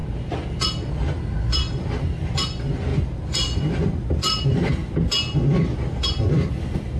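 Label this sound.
clinking glass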